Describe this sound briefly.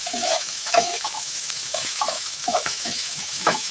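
Shrimp and vegetables sizzling in a nonstick frying pan while a spatula stirs and turns them, with frequent short, irregular clacks and scrapes of the spatula against the pan over a steady sizzle.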